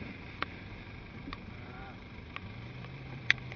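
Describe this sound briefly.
Jeep Grand Cherokee WJ engine running faintly at low revs as the lifted SUV crawls slowly through a ditch.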